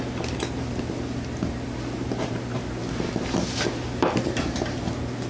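Small clicks and rustles of hands handling wires and crimped terminals at a plastic relay socket block, with a few sharper clicks about three and a half to four seconds in. A steady low hum runs underneath.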